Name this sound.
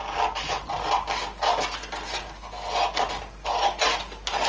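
scissors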